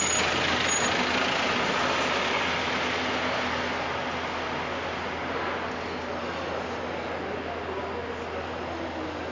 L'Aquila, cantoni - 2017-05-29 07-4 Cantoni